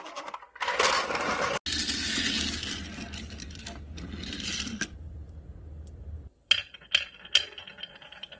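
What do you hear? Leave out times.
Marbles rolling along grooved wooden track pieces, with stretches of rolling broken by sharp clicks and clacks as they knock against the wood and each other.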